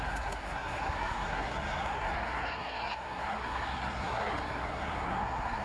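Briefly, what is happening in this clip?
Diesel-electric locomotives running in a rail yard: a steady engine rumble with a whine that slowly rises in pitch.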